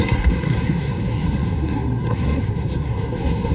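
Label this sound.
cat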